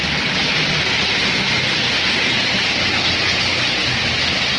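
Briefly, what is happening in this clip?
Heavy rain pouring down in a steady hiss.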